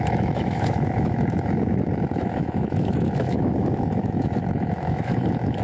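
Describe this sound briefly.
Small boat's engine running steadily at idle, with a few light clicks over it.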